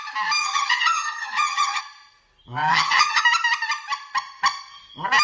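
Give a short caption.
A goose call blown by hand in a long series of short runs of honks and clucks, each run a burst of quick notes, in imitation of white-fronted geese.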